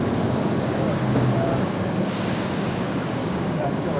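An electric tram running along the street, with a steady rumble and a short hiss about two seconds in.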